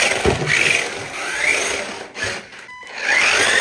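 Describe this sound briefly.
A 1:18 scale four-wheel-drive RC drift car running on a laminate wood floor: its small electric motor whines up and down in pitch with the throttle, and its tyres scrape and skid through slides, with many clicks and knocks.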